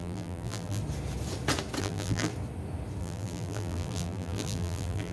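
A tarot card deck being shuffled by hand, the cards snapping and slapping together in quick, irregular clicks, over a steady low hum.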